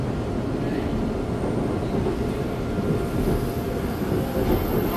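Seoul Metro Line 2 electric subway train running at speed, heard from inside the passenger car as a steady rumble of wheels on rail. A faint high-pitched wheel squeal comes in about three seconds in.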